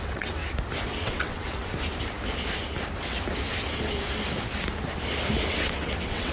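Footsteps on pavement with rubbing and rustling against a handheld camera's microphone while walking, over a faint low rumble.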